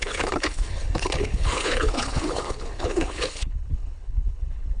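Ice scoop skimming slush and ice chips out of a freshly drilled fishing hole, with scraping and splashing for about three and a half seconds that stops abruptly. After that only a low wind rumble on the microphone remains.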